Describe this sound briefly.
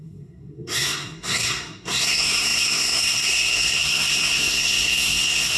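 Electric mini food chopper whining as it chops dried herbs, seasonings and grated Parmesan, run in pulses: two quick blips.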